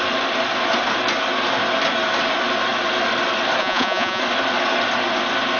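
Toy magnetic fishing game's small motor and plastic gears running steadily, turning the pond of fish with a constant whir and a few faint clicks.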